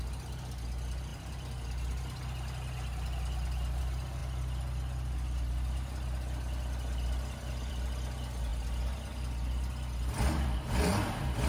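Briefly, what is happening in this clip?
A 1951 Mercedes-Benz 220's inline six-cylinder engine starting from cold.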